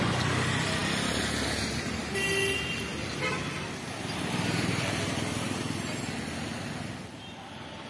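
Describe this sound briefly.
Road traffic passing close by.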